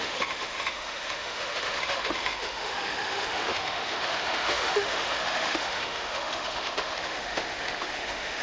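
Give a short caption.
A 3.5-inch-gauge Hornby live-steam model of Stephenson's Rocket running.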